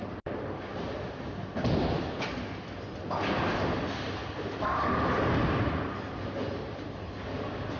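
Bowling alley din: bowling balls thudding onto the lanes and rolling, over a steady hall noise that steps up in loudness about three seconds in and again about five seconds in. A brief dropout cuts the sound about half a second in.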